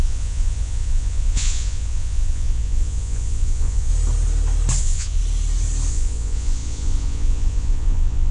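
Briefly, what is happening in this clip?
Heavy truck's diesel engine idling steadily.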